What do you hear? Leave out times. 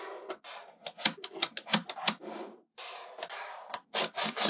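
Small magnetic balls clicking sharply together as they are snapped into place, in quick irregular runs of clicks. Between the clicks, rubbing and scraping as ball panels are slid and pressed on a flat surface.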